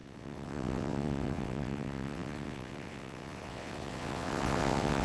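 Heavy rain pouring down, a steady rushing hiss that fades in at the start and grows louder about four seconds in.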